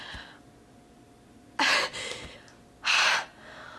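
A woman's tearful breathing: a sudden sharp breath about two seconds in, then a louder, short breathy sigh about a second later.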